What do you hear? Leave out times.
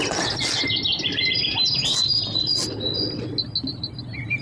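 Songbirds chirping and trilling around the river, several calls overlapping.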